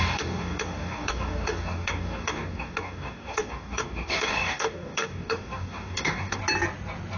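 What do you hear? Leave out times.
Chickens clucking and crowing in the background at intervals.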